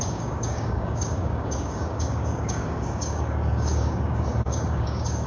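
Short, high-pitched chirps repeating about twice a second, faint over a steady low rumble.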